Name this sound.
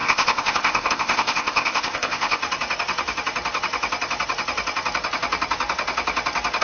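engine cranking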